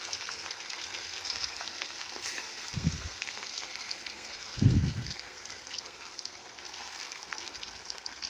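Tofu deep-frying in hot oil in a wok: a steady sizzle with fine crackling. Two dull low thuds come about two and a half and four and a half seconds in, the second the louder.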